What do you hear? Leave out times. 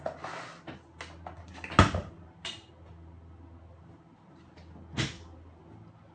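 Scattered knocks and clicks of objects being handled in a small room.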